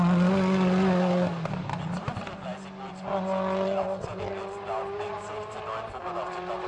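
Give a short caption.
Ford Escort WRC rally car's turbocharged four-cylinder engine revving hard through the gears as it drives past, the pitch climbing and dropping again and again at each gear change.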